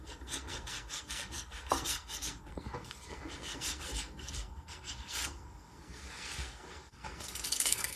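Vielo integrated carbon bar-stem being worked by hand up and off the carbon fork steerer tube: a quick series of short rubbing scrapes, several a second, with a sharp click near the end.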